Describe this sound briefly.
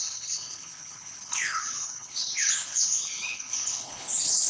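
Forest ambience: many short, downward-sliding bird chirps over a steady high-pitched buzz, with scattered light clicks.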